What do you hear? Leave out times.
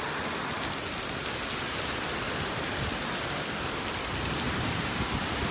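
Heavy rain pouring down onto the pavement and street, a steady dense hiss of a downpour that is getting much worse.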